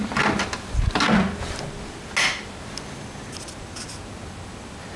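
An interior wooden door being opened: a few short clicks and rubs from the handle and latch, a low bump about a second in, and a sharper click about two and a half seconds in, followed by a few faint ticks.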